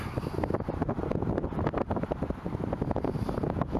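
Wind buffeting the camera's microphone: loud, uneven, gusty noise sitting mostly low in pitch.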